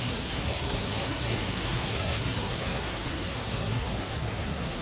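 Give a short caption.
Steady rushing of water pouring over a small weir waterfall into open water on an iced-over river.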